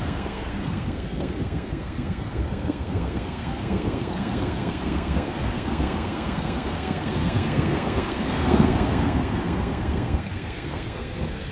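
Ocean surf washing onto a beach, with wind buffeting the microphone; the surf swells louder for a moment near the end.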